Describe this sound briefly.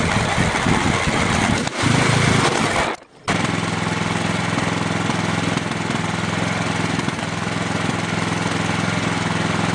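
Kohler 18 hp lawn tractor engine running steadily.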